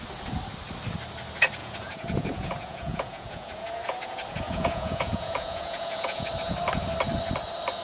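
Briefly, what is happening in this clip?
Electric wheelchair drive motor whining steadily as the chair rolls along a path, its pitch wavering slightly with speed, with small knocks and rattles from the ride.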